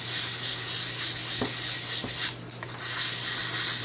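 220-grit sandpaper rubbing back and forth over an oil-wet wooden Mossberg 500 shotgun stock. The sandpaper is wet-sanding the Tru-Oil finish into a slurry that is worked into the grain to fill it. The strokes pause briefly about two and a half seconds in.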